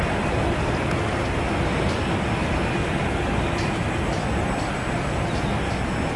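Jet airliners taxiing, their engines running at low power: a steady low rumble.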